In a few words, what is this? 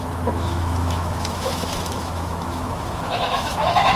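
animal call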